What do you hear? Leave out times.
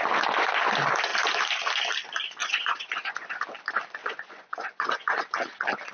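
Studio audience applauding.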